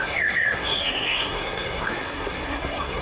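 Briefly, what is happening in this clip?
Forest ambience of birds chirping: many short whistled notes over a steady background hiss.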